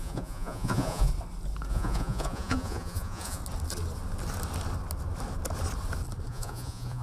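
Scattered small clicks and rustles of hands handling a child car seat's fabric cover, plastic shell and belt straps while fitting a cabled sensor pad under the seat, over a low steady hum.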